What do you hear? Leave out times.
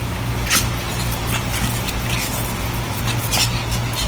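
Two puppies play-wrestling on concrete.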